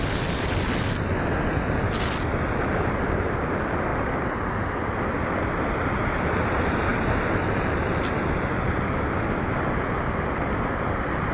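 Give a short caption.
Steady, loud rush of airflow over the onboard camera of a small model aircraft in flight, with a faint high whine that slowly rises and falls in pitch.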